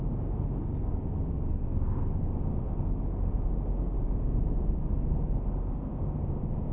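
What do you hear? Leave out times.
Steady tyre and wind noise inside the cabin of a Tesla electric car at highway speed, a low rumble with no engine note.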